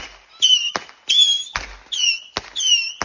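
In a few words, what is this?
firework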